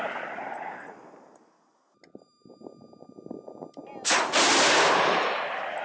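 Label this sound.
missile launch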